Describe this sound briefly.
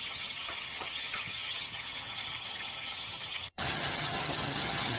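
Sliced tomatoes sautéing in oil in a stainless steel pot, the sizzle broken by sharp clicks and scrapes of a spatula stirring against the pot.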